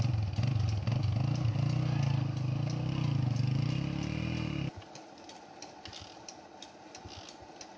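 Honda CG 125's single-cylinder four-stroke engine revving under load as the bike, roped to a diesel engine's pulley, pulls to crank the diesel over. The pitch wavers for about five seconds, then the engine noise cuts off suddenly, leaving faint scattered ticks.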